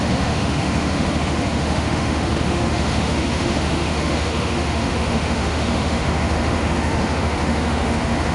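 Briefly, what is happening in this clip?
Large band sawmill running steadily as its blade saws through a big trembesi (rain tree) log, with a constant low motor hum under the hiss of the cut.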